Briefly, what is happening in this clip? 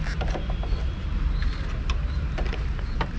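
Handlebar lever and its mount on an Apache 200 4V stunt bike being handled and worked during fitting: scattered small clicks, scrapes and creaks over a steady low rumble.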